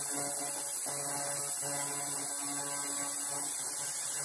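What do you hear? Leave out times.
300 W pulse laser cleaner running: a steady electrical hum with a high hiss over it.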